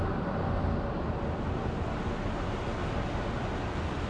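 Bizon Rekord combine harvester's diesel engine running steadily at a low hum while the combine slowly reverses.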